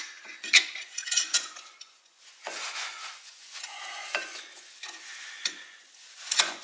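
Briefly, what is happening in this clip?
Metal tools clinking and scraping against a brake caliper as a C-clamp is fitted to push back the caliper piston, with gloved hands rustling.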